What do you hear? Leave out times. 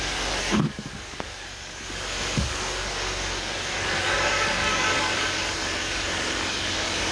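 Steady outdoor background noise with a low rumble of road traffic, broken by a few sharp knocks.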